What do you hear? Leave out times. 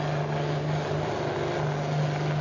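Modified farm pulling tractor's engine at full throttle under load, dragging a weight-transfer sled down the track. Its pitch dips and recovers several times as it bogs and picks up.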